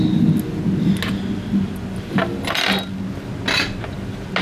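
Small metal hand tools clinking as they are handled and set down on a wooden workbench: about five light, sharp clinks, the loudest a little under three seconds in.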